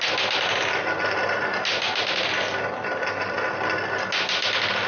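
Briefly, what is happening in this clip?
Glass marbles rolling round a plastic funnel bowl.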